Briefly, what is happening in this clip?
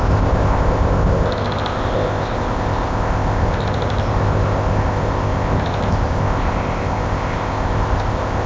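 Steady low outdoor background rumble.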